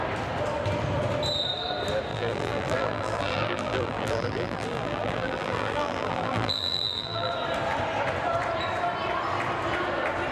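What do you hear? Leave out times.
Indoor gym during a basketball game: a ball bouncing on the court, short high sneaker squeaks several times, and a steady murmur of spectators' voices.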